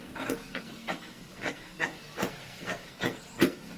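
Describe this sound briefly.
Large tailor's shears cutting through cloth.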